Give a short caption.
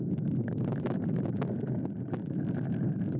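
Wind rushing over the microphone of a camera riding along on a moving mountain bike, with frequent clicks and rattles as the bike rolls over rough dirt singletrack.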